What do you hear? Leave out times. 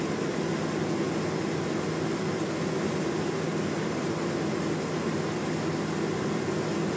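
Steady drone of a Cessna P210 Centurion's engine and propeller in flight, heard from inside the cabin, even in level throughout.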